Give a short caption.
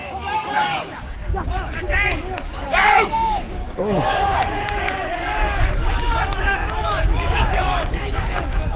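Spectators and players shouting and cheering, many voices overlapping, after a try in a rugby league match.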